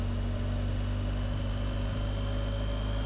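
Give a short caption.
BMW R1250GS Adventure's boxer twin running under way, with wind and road noise.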